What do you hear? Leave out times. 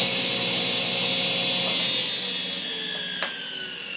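Table saw running and ripping a thin strip off a wooden board along the fence.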